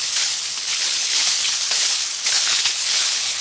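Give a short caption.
Sugar cane being cut by hand: dense rustling and crackling of cane stalks and dry leaves, with scattered sharp snaps.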